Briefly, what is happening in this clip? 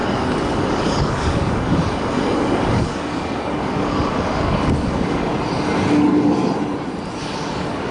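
Jet airliner engine noise: a loud, steady rush with no break.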